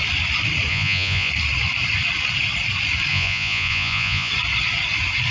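Small lake waves lapping: a steady watery hiss over a low, uneven rumble.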